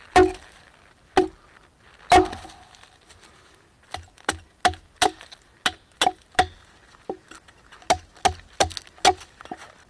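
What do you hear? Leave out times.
Hatchet chopping and splitting a round of resin-rich pine fatwood on a wooden board: about eight heavy, spaced blows.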